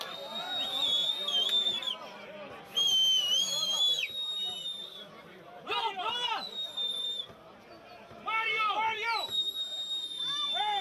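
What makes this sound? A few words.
whistle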